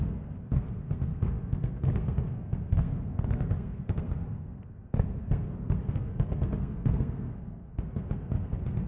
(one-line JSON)
{"title": "Sant Francesc, València, Valencia, Spain - fireworks before las fallas", "date": "2016-03-10 14:00:00", "description": "every day before the big event \"las fallas\" there s a fireworks with a certain sound choreography....", "latitude": "39.47", "longitude": "-0.38", "altitude": "22", "timezone": "Europe/Madrid"}